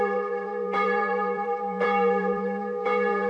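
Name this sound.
church bell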